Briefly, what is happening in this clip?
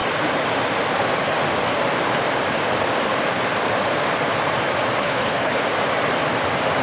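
Insects shrilling in one steady high tone over the even rushing hiss of river water.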